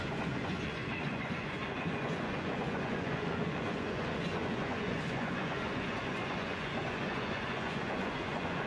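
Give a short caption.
Loaded freight wagons of a heavy steel train rolling past steadily: a continuous rumble with the clickety-clack of the wheels on the rails.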